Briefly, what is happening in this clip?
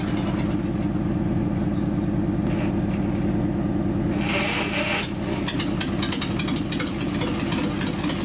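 Wisconsin THD 16-horsepower two-cylinder air-cooled engine running steadily after a cold start.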